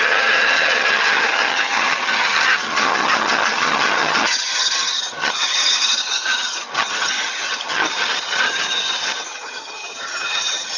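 Steel knife blade held against a large rotating sharpening wheel: a steady rasping hiss of metal grinding on stone. It changes abruptly several times and cuts off suddenly near the end.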